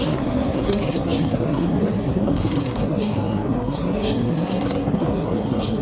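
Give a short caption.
A plump orange-and-white domestic cat purring steadily while its head is stroked, a close, low rumble.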